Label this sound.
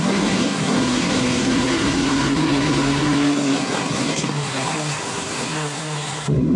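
go-kart engine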